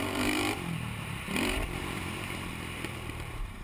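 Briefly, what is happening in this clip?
Honda TRX450R sport quad's single-cylinder four-stroke engine revving hard, its pitch climbing and dropping back over and over as the rider accelerates, shifts and backs off around a dirt track, heard from a helmet-mounted camera with rattling from the rough ground.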